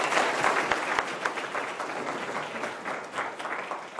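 Audience applauding, loudest at the start and gradually dying down.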